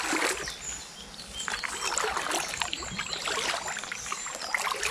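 Paddle strokes in calm river water from an inflatable canoe: splashing and dripping that swells and fades with each stroke.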